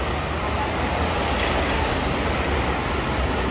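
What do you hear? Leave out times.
Heavy truck engine running with a steady low rumble and road noise.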